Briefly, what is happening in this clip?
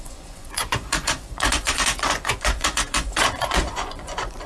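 A plastic zip tie being pulled tight through its ratchet.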